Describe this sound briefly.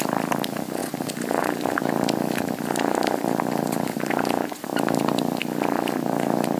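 Grey tabby cat purring steadily while its head is stroked, a sign of contentment.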